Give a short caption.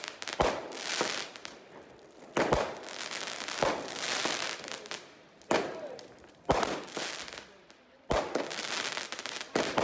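Fireworks going off.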